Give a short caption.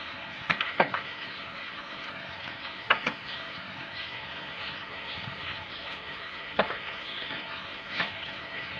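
Steady hiss of rain.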